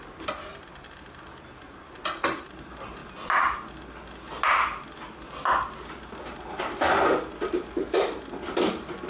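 Kitchen knife slicing a raw carrot into rounds, each cut ending in a crisp knock on a wooden cutting board, roughly one cut a second.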